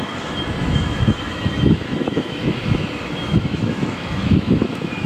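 Intercity coaches rolling across a steel truss railway bridge: a steady rumble of wheels on rails, with frequent irregular low knocks and faint high ringing tones above it.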